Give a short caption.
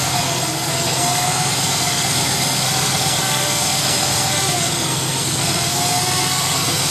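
Tuned V8 engine of a D&G off-road buggy running at low revs as it crawls slowly over rocks.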